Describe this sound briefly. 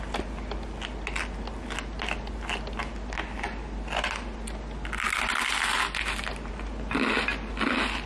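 Knife spreading soft white cheese over crusty toasted bread.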